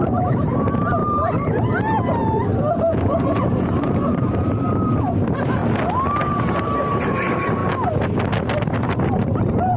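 Riders on the Slinky Dog Dash roller coaster whooping and screaming in several long held cries, over a steady rush of wind on the microphone and the rumble of the coaster train on its track.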